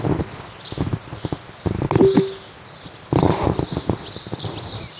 ambient chicharras crickets fire-crackers pines field-recording ambience ambient mediterranean summer nature ambiance birds wind windy trees field-recording countryside mediterranean road
Sound hunter from Valencia, Spain